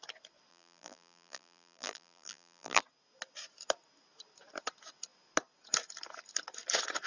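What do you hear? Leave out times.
Plastic shrink wrap being cut and peeled off a sealed trading card box.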